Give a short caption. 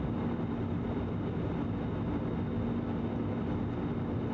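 Steady jet engine and airflow noise inside the cabin of an Airbus A320 in flight, with a constant low drone.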